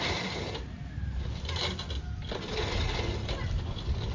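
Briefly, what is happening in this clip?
Manual reel push mower cutting grass.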